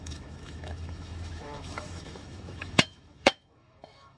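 Cleaver chopping garlic cloves on a thick wooden chopping board: three sharp knocks, two about half a second apart around three seconds in and a third near the end. Before the knocks there is only a low steady hum with faint handling sounds.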